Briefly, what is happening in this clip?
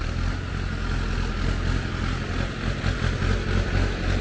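Sawmill yard machinery running under a heavy low rumble, with wind buffeting the microphone.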